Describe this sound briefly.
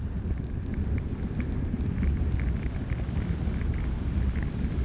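Strong wind buffeting the camera microphone of a downhill skier running at high speed, a heavy low rumble with the skis scraping and clattering over hard, rutted piste.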